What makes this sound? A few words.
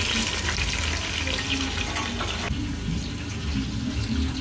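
frying food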